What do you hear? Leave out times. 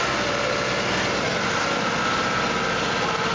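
Engine of a motorized outrigger boat (bangka) running steadily under way.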